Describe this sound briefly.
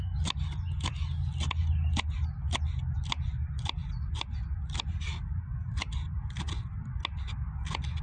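Kitchen knife slicing green chili peppers on a wooden chopping board.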